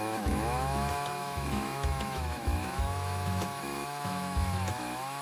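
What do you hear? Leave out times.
Gas-powered ice auger running as it bores through lake ice. Its engine pitch sags and recovers several times as the bit loads up in the ice.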